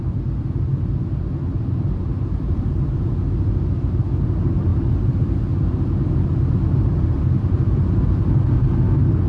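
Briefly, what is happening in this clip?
Inside the cabin of a Citroën C3 1.0 cruising at highway speed, about 120–130 km/h: a steady low rumble of engine, tyres and wind.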